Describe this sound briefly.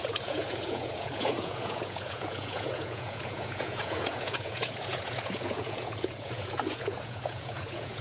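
Water lapping and trickling at the shore in small uneven splashes, over a low steady hum.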